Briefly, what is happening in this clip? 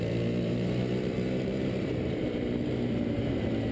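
Go-kart engine running at a steady speed, heard close up from the kart's own frame, its pitch wavering a little.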